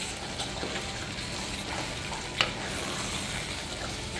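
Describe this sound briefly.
Spanish rice with tomato, corn and peas sizzling faintly and steadily in a skillet as it cooks, with a spoon stirring through it and a couple of sharp clicks of the spoon against the pan.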